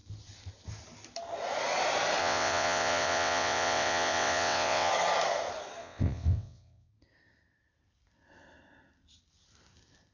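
Handheld hair dryer switched on and running steadily for about four and a half seconds, blowing liquid acrylic paint across a canvas, then switched off. Two low thumps follow just after it stops.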